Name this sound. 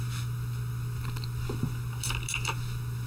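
clicks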